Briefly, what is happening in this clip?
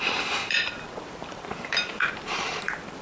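Light clicks, clinks and scrapes of hands picking at a ripe Monstera deliciosa fruit, in short scattered bursts.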